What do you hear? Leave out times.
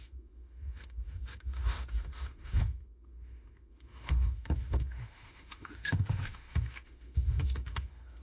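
PEX tubing cutter being fitted onto a PEX water line and squeezed slowly through it: scattered clicks and scrapes.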